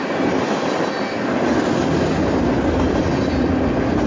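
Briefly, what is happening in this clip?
A long freight train of tank cars, boxcars and covered hoppers rolling past close by: a steady rush of steel wheels on the rails, with faint high steady tones running over it.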